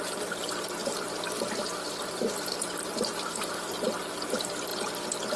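Water trickling, with irregular drips or bubbles popping about once or twice a second over a steady low hum.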